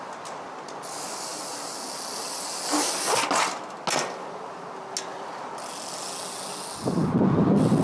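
Onza Pro Zoot trials bike striking a stone wall about three and a half seconds in, then a sharp landing impact half a second later, the loudest sound. A faint steady hiss lies underneath, and wind rumbles on the microphone near the end.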